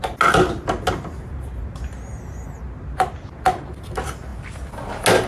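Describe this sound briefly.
About a dozen scattered light clicks and knocks of handling a cordless jigsaw and a steel ruler against wooden boards on a workbench, over a faint low hum.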